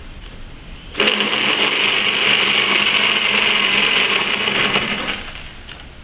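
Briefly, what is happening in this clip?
Corded reciprocating saw cutting through a riding mower's steel frame.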